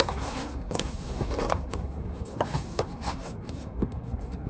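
A cardboard pastry box being handled and its lid opened, with cardboard rubbing and sliding and scattered light taps and clicks.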